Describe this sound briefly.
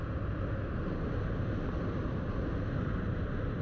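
Steady wind rushing over the microphone and road noise from a moving vehicle, holding level throughout.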